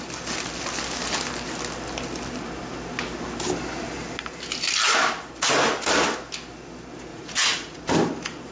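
UL181A-rated duct tape being pulled off its roll in about five short, loud rips, starting about four and a half seconds in, for wrapping around a ceiling supply outlet.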